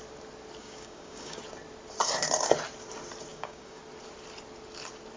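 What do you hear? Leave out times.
A spoon scraping and clinking against a stainless steel mixing bowl as a dressed broccoli and cauliflower salad is stirred.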